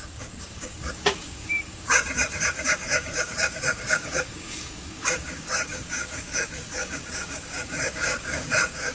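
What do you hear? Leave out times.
Black oxide Jowo medium steel fountain pen nib writing on paper: faint, quick scratching strokes in several runs of repeated letters, broken by short pauses between rows.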